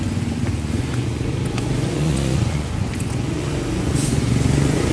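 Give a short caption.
Street traffic: a steady low rumble of motor vehicles.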